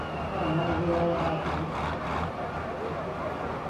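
MAN V10 engine of a pulling truck running steadily, with a voice talking over it during the first couple of seconds.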